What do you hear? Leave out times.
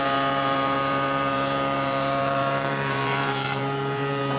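Nishino combination woodworking machine running with a steady hum while a board is planed.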